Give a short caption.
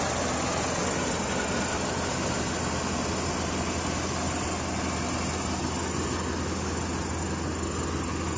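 Tractor-mounted combine harvester working through paddy, its tractor engine and cutting and threshing machinery running loud and steady.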